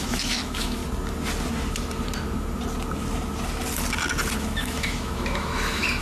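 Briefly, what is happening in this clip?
Small handling noises from working inside an opened Xiaomi Mi 9 smartphone: scattered light clicks and brief scratchy rustles as gloved fingers and tweezers fit a flex cable and parts into place.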